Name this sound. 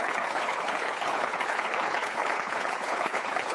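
applause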